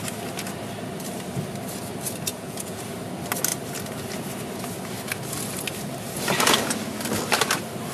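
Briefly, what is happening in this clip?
Low steady hum inside an idling vehicle's cab, with scattered small clicks and rustling.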